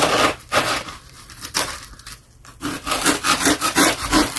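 Clear plastic wrapping and tape being torn and crinkled by hand as a parcel is unwrapped, in irregular bursts with short pauses.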